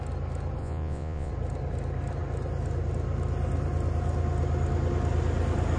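Head-end lash-up of four GE diesel-electric freight locomotives rumbling steadily and growing louder as the train approaches.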